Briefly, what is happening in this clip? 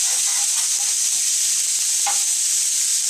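Chicken thighs sizzling steadily on the hot grates of a gas grill, with several short clinks and scrapes as a metal spatula and fork turn and shift the pieces.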